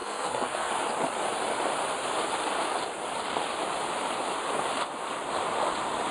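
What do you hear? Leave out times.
Steady hiss of skis and a dog-drawn pulk sliding over packed snow.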